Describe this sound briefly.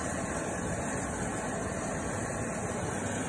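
Sea King helicopter's engines and rotor running steadily, a loud unbroken roar heard from the open cabin door.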